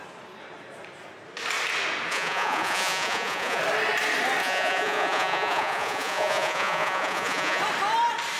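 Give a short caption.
Ice hockey play in a rink: sharp clacks and thuds of sticks, puck and boards mixed with continuous voices of players and spectators.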